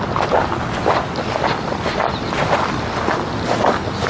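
Footsteps on dry, dead grass, about two steps a second.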